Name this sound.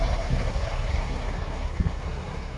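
truck engine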